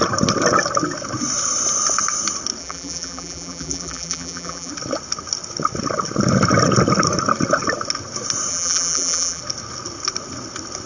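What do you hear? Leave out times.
Scuba diver breathing through a regulator underwater.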